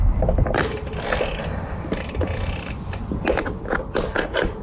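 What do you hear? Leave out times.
Scattered sharp mechanical clicks and ticks from a road bike being adjusted by hand at the front derailleur.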